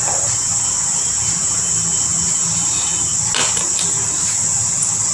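Steady high-pitched chirring of crickets in the background. About three seconds in there is one sharp clink, then a fainter one just after, as a glass cup is set down on the tray.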